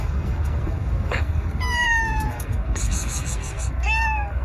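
Black-and-white stray cat meowing three times: once at the start, a longer falling meow about two seconds in, and a shorter one about four seconds in.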